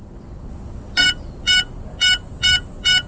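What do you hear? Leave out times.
Crashed FPV drone's lost-model alarm beeping.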